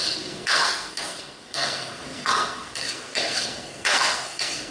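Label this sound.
wok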